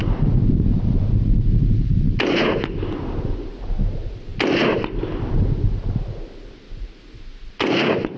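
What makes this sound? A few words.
rifle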